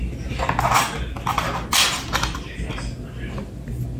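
Hands screwing an accessory onto a camcorder: faint scattered plastic clicks and rubbing, with one sharper click about two seconds in, over a low steady hum.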